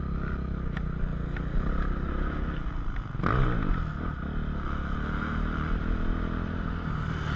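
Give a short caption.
Yamaha YZ450F four-stroke single-cylinder motocross engine being ridden hard, its revs rising and falling again and again as the rider accelerates and backs off.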